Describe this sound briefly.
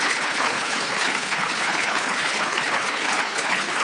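A concert audience applauding, a dense, steady clapping at an even level.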